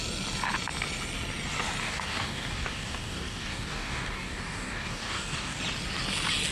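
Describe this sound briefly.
Small DC gear motor of a homemade walking robot running steadily, with scattered light clicks and scrapes as its craft-stick legs step on dirt ground.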